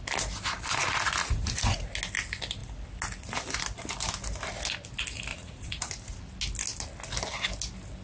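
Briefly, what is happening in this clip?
Sellotape and cured silicone being peeled off a foam-board mould box by gloved hands: faint, irregular crinkling and tearing with scattered sharp crackles.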